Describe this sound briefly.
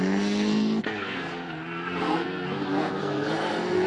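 Off-road race buggy engine revving hard, its pitch climbing and falling with throttle and gear changes.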